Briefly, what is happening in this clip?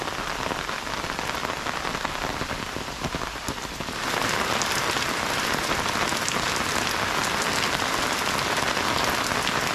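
Heavy rain falling steadily, a dense hiss of drops without a break.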